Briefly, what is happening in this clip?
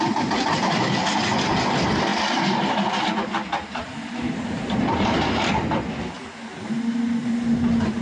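Crawler excavators working: a steady diesel engine hum.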